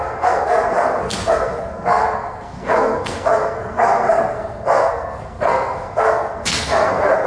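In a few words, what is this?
dog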